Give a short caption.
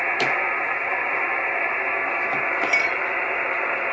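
A 2-metre amateur radio transceiver on SSB gives a steady, band-limited receiver hiss.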